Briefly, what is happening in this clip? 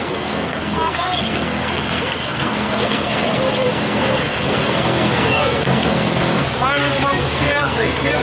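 An older sedan's engine running as the car drives slowly through a parking lot, a steady low hum, with muffled voices over it.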